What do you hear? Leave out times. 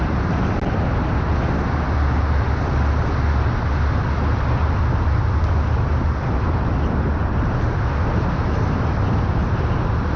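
Wind rushing over a hood-mounted camera and tyres hissing on a wet road as a car drives along a highway in the rain.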